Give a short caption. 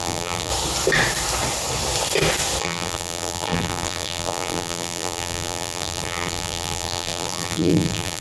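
Buñuelo dough frying in hot oil in a skillet, a faint steady sizzle, with a few light clicks of a fork or spatula against the pan.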